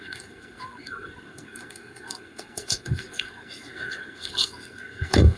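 Paper being handled at a craft table: light rustles and small clicks, a sharper click about three seconds in, then a loud knock of a hard object on the tabletop near the end.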